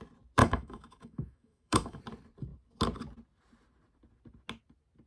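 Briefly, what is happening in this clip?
A knife blade carving and scraping at the cordless drill's plastic housing where it melted from overheating: a string of irregular sharp clicks and short scrapes.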